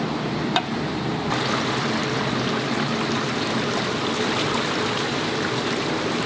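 Chicken deep-frying in oil in a cast-iron cauldron (gamasot): a steady sizzle that turns brighter and hissier about one and a half seconds in.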